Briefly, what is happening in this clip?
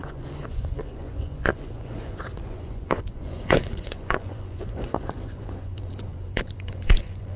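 Hard-hammer flintknapping: a stone cobble hammer striking the edge of a flint nodule, about eight sharp stony cracks at irregular intervals as flakes are knocked off.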